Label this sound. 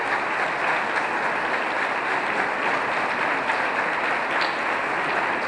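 audience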